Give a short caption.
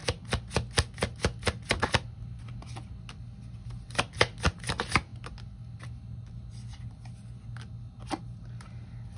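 A deck of oracle cards being shuffled by hand.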